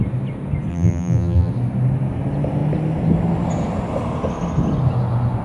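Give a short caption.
A car engine running steadily nearby, its pitch drifting up and down a little, with birds chirping now and then.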